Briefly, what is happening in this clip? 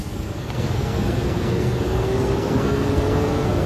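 Steady low rumble of a distant engine.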